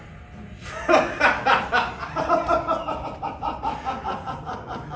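A person laughing hard in quick repeated bursts, starting about a second in and loudest at the start.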